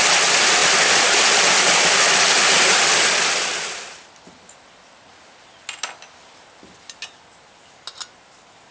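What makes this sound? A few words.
creek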